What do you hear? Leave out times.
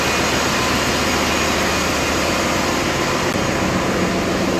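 Ship's engine-room machinery running.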